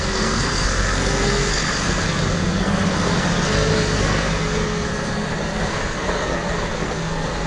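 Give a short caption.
Syn Trac system tractor's engine running as it drives, its pitch drifting up and down a little.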